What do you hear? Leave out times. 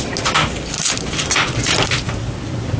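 Papery garlic skins crackling and tearing as a small knife peels the cloves, in quick, irregular crisp clicks.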